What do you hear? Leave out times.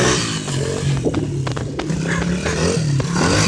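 Pitbike and quad bike engines running and revving, their pitch rising and falling again and again as they ride.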